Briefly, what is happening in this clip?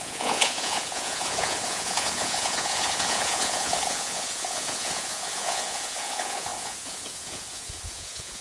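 Steady scraping and rustling of a load of bamboo being dragged over a dirt and gravel track.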